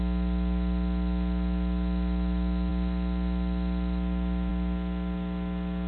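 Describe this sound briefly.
Steady electrical mains hum with a buzz of many overtones on a dead broadcast feed carrying no programme sound.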